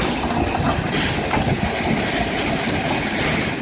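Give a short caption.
Great Eastern Railway 0-6-0 steam locomotive No. 564 (a J15) standing at a station platform. Its steady noise carries several short rushes of noise.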